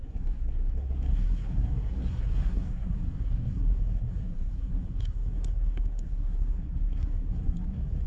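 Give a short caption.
Mitsubishi Montero 4x4 driving with its engine running steadily.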